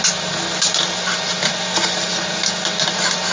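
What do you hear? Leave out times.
Small irregular clicks and taps of pliers and fingers working the plastic and metal parts on the back of a Fiat 128 instrument cluster.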